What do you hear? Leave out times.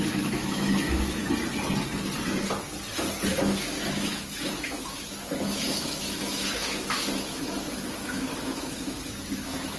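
Wall tap running steadily into a half-filled plastic bucket, with a few brief clicks and splashes.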